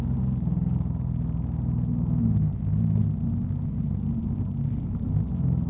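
Jet ski engine running underway through choppy water, a low drone whose pitch shifts up and down as the throttle and waves change.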